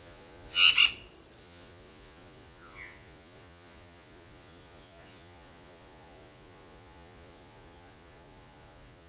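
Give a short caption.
Steady high-pitched drone of an insect chorus.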